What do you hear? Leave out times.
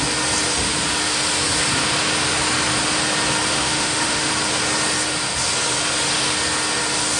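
Mytee Lite 8070 carpet extractor running, a steady vacuum-motor rush with a constant hum, its wand extracting from carpet floor mats.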